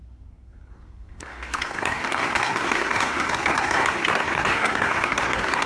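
A brief hush, then audience applause breaks out about one and a half seconds in and quickly swells to steady, full clapping.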